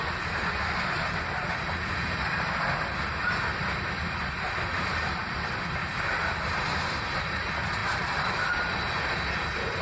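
Freight train cars, covered hoppers and then autoracks, rolling past with a steady rumble and rattle of steel wheels on rail. There are a few brief squeaks.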